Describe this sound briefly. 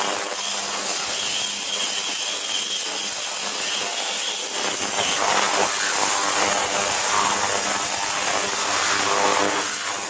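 Ultrasonic cleaner running: a steady buzzing hiss from its tank of heated water and metal cleaner, cleaning small Bing carburetor parts.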